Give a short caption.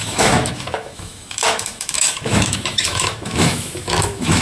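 Hand tin snips cutting painted sheet metal.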